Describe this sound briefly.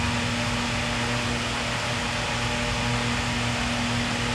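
Steady mechanical hum with a low drone and a few faint steady tones, like a fan or small motor running.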